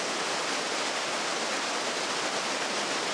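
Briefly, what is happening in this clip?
Mountain river rushing over rapids and small cascades: a steady, unbroken roar of tumbling water.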